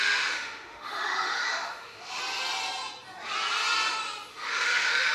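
A class of young children counting aloud together in Thai, calling out one number about every second, five counts in all.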